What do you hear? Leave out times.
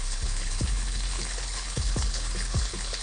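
Marinated fish fillets sizzling in a little oil on a flat tawa griddle over a high flame, a steady hiss with scattered short clicks, as the water in the fish cooks off.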